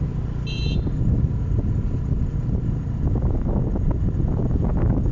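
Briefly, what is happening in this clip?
Steady low rumble of road and vehicle noise.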